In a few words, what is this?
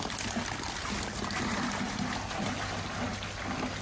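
water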